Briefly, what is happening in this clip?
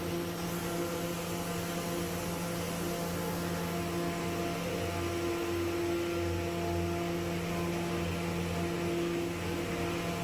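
Five-layer corrugated cardboard production line running: a steady machine drone with several held hum tones over a constant hiss.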